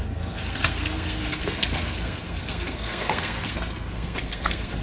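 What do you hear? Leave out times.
Steady low rumble with faint trickling water and a few light clicks.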